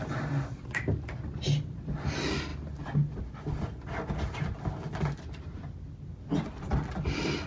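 Makeup brush rubbing over the eyelid: faint soft swishing strokes, twice more noticeably, with a few small clicks from handling.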